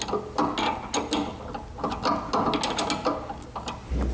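Metal drill chuck on a drill press spindle turned and worked by hand, clicking and rattling in quick, irregular metallic ticks. A steady low hum starts near the end.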